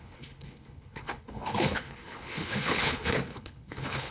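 A large cardboard parcel box being handled and opened: the cardboard rustles and scrapes, with scattered knocks and one sharp knock a little under two seconds in.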